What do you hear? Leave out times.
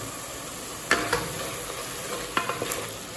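A spoon stirs and scrapes sizzling onion, tomato and spice masala in an aluminium pressure cooker, with a few sharp knocks on the pan.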